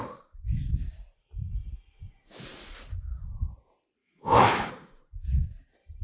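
A woman breathing hard from exertion during weighted lunges: three strong exhales about two seconds apart, with low dull thumps of movement between them.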